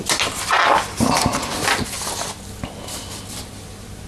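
Sheets of paper rustling and sliding against each other on a desk as they are shuffled, a few short scrapes in the first two seconds, then quieter.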